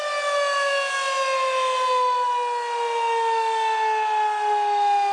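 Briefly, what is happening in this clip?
Federal Signal 2001-SRNB rotating electromechanical siren winding up from a stop to a steady high tone, its loudness swelling and fading as the horn rotates.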